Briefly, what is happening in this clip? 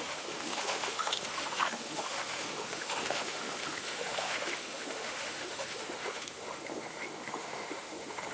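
Hot spring water welling up from the bottom of an iron-red, rock-lined pool and bubbling at the surface.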